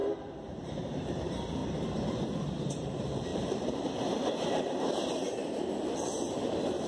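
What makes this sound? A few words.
freight train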